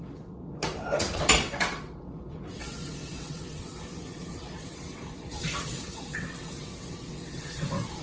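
A few sharp clatters of a container or pot being handled, then kitchen tap water running steadily into it, filling it with water for the stock.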